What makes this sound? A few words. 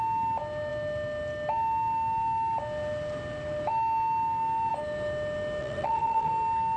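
crossing alarm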